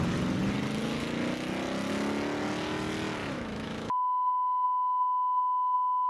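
Drag-racing vehicles launching and accelerating away down the strip, their engine note rising steadily for about four seconds. It then cuts off abruptly for a loud, steady test-tone beep that runs for about two seconds.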